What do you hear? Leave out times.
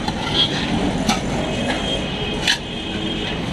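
Three sharp clinks of steel serving ware as rice is scooped from a large steel pot and served onto plates, over steady street traffic noise.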